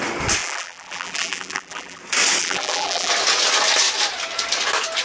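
Brown paper parcel wrapping rustling, crinkling and tearing as it is opened by hand. It is quieter for a moment about half a second in, then turns to a quick, irregular run of crackles.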